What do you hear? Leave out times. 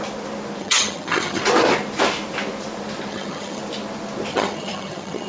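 Inside a moving passenger train's driver cab: a steady running hum, with clusters of sharp clicks and knocks from the wheels over the track.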